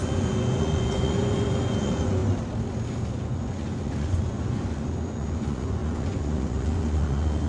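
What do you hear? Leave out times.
Optare Solo SR bus heard from inside the saloon, its engine pulling with a steady hoover-like whine over a low drone.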